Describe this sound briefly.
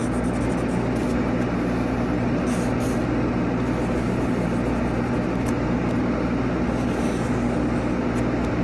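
Graphite pencil scratching on paper in short, intermittent strokes while drawing, over a steady background hiss.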